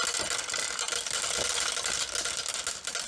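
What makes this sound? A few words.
gumballs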